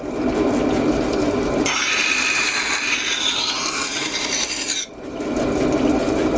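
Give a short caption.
Deba knife blade being ground against a large spinning wet grinding wheel, a loud rasping scrape of steel on stone.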